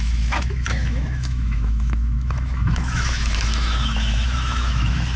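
Steady low rumble of wind on the microphone, with a few sharp clicks and knocks from a fishing rod and reel being handled.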